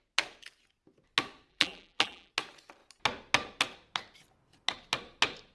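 Steel hammer (gennō) striking the hoop of a Japanese striking chisel (tataki-nomi), driving it into a wooden block to chop a mortise: a run of sharp strikes about three a second, with two brief pauses. The chisel does not so much cut as split the wood ahead of it, like a driven wedge.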